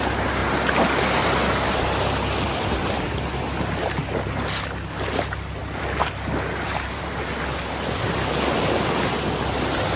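Small waves washing up the sand and around rocks at the water's edge: a steady rush of surf that swells and eases, with a few short crackles in the middle.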